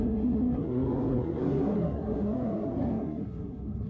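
Twin-turbocharged 5.0 L Coyote V8 of a 2019 Ford Mustang GT, with a Corsa Xtreme cat-back exhaust, heard from inside the cabin while accelerating on the street. The engine note holds and wavers in pitch, then eases off a little over three seconds in.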